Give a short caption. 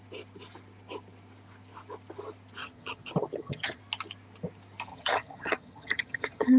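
Pastel pencil strokes scratching across velour pastel paper in many short, uneven bursts, over a steady low hum.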